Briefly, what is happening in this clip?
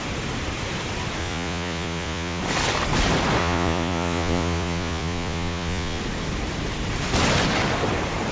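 Heavy rain falling steadily.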